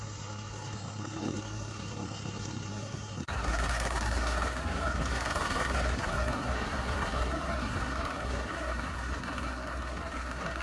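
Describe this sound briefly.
Engine idling steadily with a low hum.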